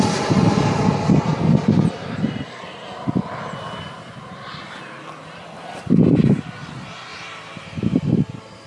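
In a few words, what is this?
model jet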